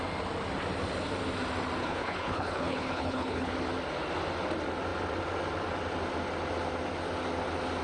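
Volvo EC480D L crawler excavator's diesel engine running steadily under load, with the hydraulics working as the machine swings and digs.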